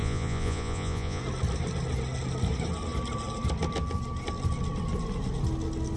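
Steady, loud engine-like running sound with a low hum, a thin high tone joining about halfway through.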